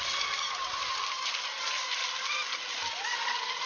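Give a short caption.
Several electric FSR-E racing RC boats running at speed: a steady high whine of the motors and propellers over a hiss of spray.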